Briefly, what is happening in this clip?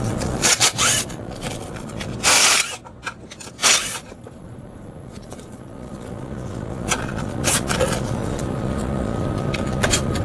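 Cordless ratchet run in a series of short bursts on bolts.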